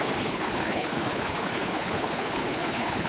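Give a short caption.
The Bhagirathi, the upper Ganga at Gangotri, rushing past in a steady, unbroken torrent of water noise.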